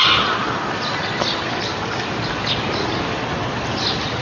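A macaque gives one short, loud, shrill call right at the start, then only faint high chirps recur in the background.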